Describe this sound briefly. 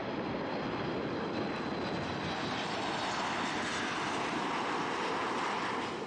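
Boeing 737 MAX 8's CFM LEAP-1B turbofan engines on final approach: a jet rumble with a steady whine, growing louder as the airliner nears.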